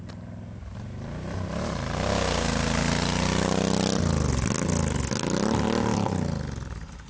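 Suzuki LC1500 cruiser's V-twin engine as the motorcycle rides up, passes close by and rides away: the engine note builds to its loudest at the pass, about three and a half seconds in, then fades.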